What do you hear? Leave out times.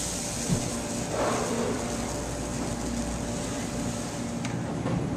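Frying pan of bubbling butter sizzling on a gas burner over a steady mechanical hum.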